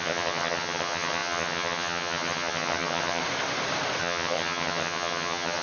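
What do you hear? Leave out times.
Mountain creek running over rocks and boulders.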